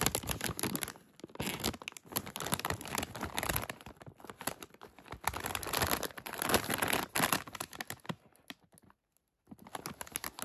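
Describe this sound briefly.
Plastic potato chip bag crinkling and rustling as it is handled and turned over, in irregular bursts with short pauses.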